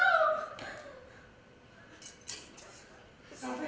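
Stage performers' voices: a short exclamation at the start and speech again near the end, with a few faint knocks in the quieter stretch between.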